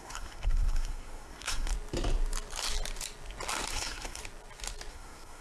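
Foil trading-card pack wrapper being torn open and crinkled: a series of sharp crackling rustles, with a dull bump of handling about half a second in.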